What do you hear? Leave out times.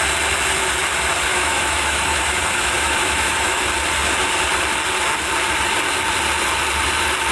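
Saker 4-inch mini cordless electric chainsaw running steadily as its chain cuts through an oak log, slicing off a thin round; the noise starts abruptly and holds at an even level throughout.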